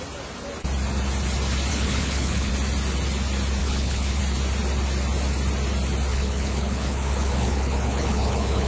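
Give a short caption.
Powerful water jets of a drive-through vehicle wash spraying against a truck with a steady rushing hiss.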